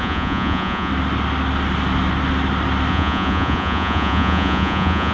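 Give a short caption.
Diesel engines of two big tractors pulling ploughs under load, the nearer a John Deere 9560R with its 15-litre Cummins six. The engine note is steady and grows louder the whole time as they approach and the 9560R comes right up close.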